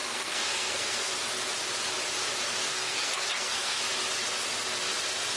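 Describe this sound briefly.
Tomatoes and onions frying in oil in a black karahi over a gas burner, a steady sizzle under a constant mechanical hum.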